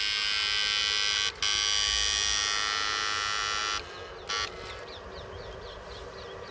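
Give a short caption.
Battery-powered backpack electrofishing unit buzzing loudly as it sends current into the water through the rod.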